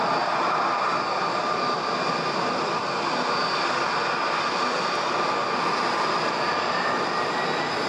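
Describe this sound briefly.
Jet airliner engines running steadily with a high whine, from an Airbus A320-family jet moving along the runway.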